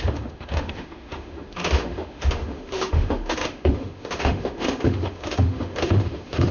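Footsteps of a person walking up a stairwell, about two steps a second.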